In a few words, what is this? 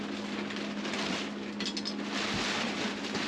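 plastic wrap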